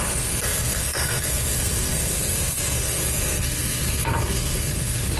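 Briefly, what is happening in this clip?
A tarka of chopped onion and garlic sizzling steadily in oil in a frying pan, with scattered light clicks and taps.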